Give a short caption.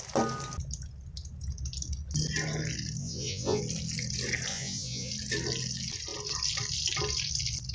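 Eggplant pieces sizzling as they fry in hot oil in a metal wok.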